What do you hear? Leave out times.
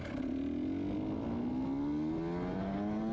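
Two-stroke single-cylinder engine of a KTM 125 SX supermoto heard onboard.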